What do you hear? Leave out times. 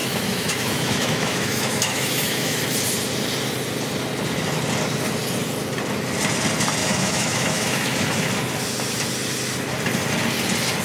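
Steady running noise of asphalt crack-sealing equipment as a wheeled applicator is pushed along a crack laying hot rubberized sealant.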